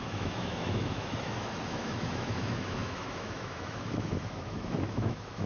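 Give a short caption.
City traffic and a bus engine running, heard from the upper deck of a sightseeing bus, with wind buffeting the microphone.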